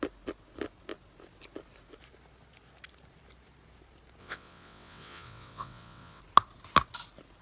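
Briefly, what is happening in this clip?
Biting into and chewing a lump of chalk clay, close to the microphone: runs of rapid, sharp crunches and crackles with short quieter pauses between them.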